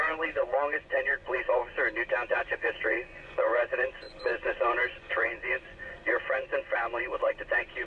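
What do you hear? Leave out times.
A police dispatcher's voice over a patrol car's two-way radio, reading out a long announcement with short pauses. The voice sounds thin and narrow, as through a radio speaker.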